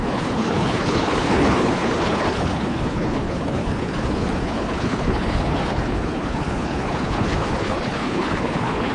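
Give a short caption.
Ocean surf breaking on a beach.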